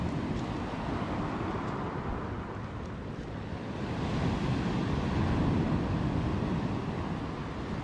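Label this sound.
sea waves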